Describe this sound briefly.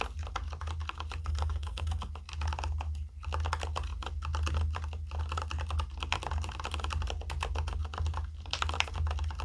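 Continuous fast typing on a Keychron K4 Pro mechanical keyboard: a dense stream of key clacks, with a couple of brief pauses.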